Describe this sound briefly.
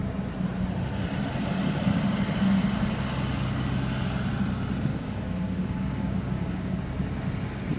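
Wacker Neuson 28Z3 mini excavator's diesel engine running steadily under load while the machine swings and works its arm.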